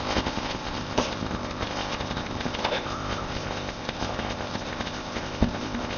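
Ramen broth simmering in a pot, a steady quiet bubbling hiss, with a few light clicks of wooden chopsticks against the noodles and pot as they are stirred and lifted.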